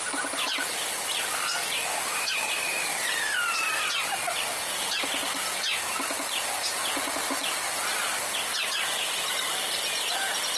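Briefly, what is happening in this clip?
Barbu d'Uccle bantam hen dust bathing: quiet scratchy rustles and flicks of dry soil and feathers.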